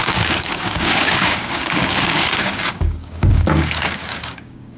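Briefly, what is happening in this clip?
Crumpled kraft packing paper crinkling and rustling as it is handled in an opened cardboard shipping box.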